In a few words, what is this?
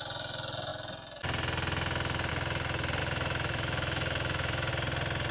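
tractor engine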